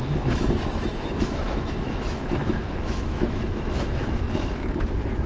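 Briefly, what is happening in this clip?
Electric mountain bike rolling over a bumpy grass track: a steady low rumble of tyres and wind on the microphone, with frequent irregular clicks and rattles from the bike jolting over the bumps.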